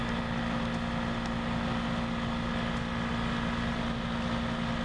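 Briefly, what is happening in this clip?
Diesel locomotive idling, a steady, unchanging engine hum with a strong low tone.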